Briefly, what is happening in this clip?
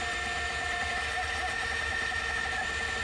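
3D printer's stepper motors whining steadily as the print head lays down a small cylinder.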